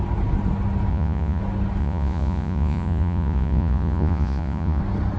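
Liebherr mobile crane's diesel engine running steadily, a low drone with a constant hum.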